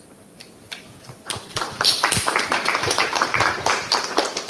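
Audience applauding, beginning about one and a half seconds in and dying away near the end.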